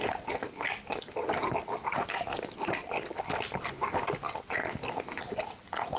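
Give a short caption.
Close-miked chewing of teeth-shaped gummy candies: continuous wet chewing with many quick, irregular mouth clicks and smacks.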